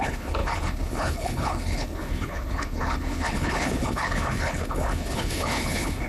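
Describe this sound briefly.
Large dogs, a Boerboel and a Serbian Defense Dog, panting in quick, irregular breaths as they play-wrestle.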